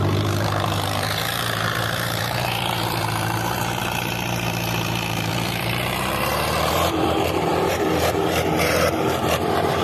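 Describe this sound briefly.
Indofarm tractor's diesel engine working hard under load.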